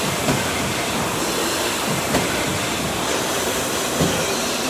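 Wall-ball reps with a 20-pound medicine ball: three soft thuds about two seconds apart, one for each rep, over a steady hiss.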